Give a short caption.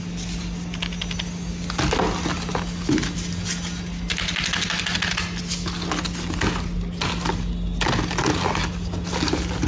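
Kinder Joy eggs handled by hand: plastic egg shells clicking and tapping together and the egg's plastic wrapper crinkling and being peeled open, in irregular bursts of crackling and sharp clicks. A steady low hum runs underneath.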